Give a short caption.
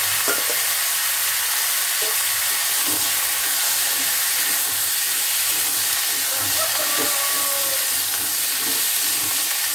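Chopped mixed vegetables (potato, pumpkin, onion and vegetable stems) sizzling steadily in hot oil in a steel karahi, just after going into the pan over tempering spices.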